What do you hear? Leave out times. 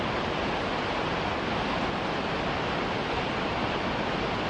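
Undine Falls, a tall tiered waterfall, pouring in a steady, unbroken rush of falling water.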